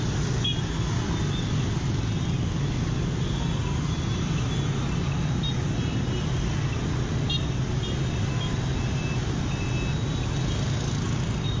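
Dense motor scooter traffic at a busy intersection: a steady rumble of many small engines passing, with short high beeps scattered through that fit scooter horns.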